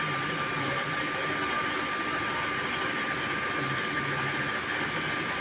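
Steady drone of heavy machinery running, with a thin steady high whine in it.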